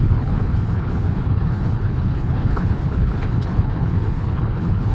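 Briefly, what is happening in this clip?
Steady road and engine noise inside a car's cabin at highway speed.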